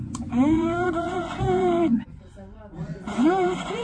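A woman's voice through a small toy megaphone: two long wordless calls, each rising in pitch, holding, then falling. The first lasts about a second and a half, the second is shorter, near the end.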